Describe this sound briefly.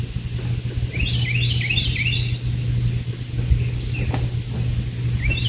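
Outdoor garden ambience.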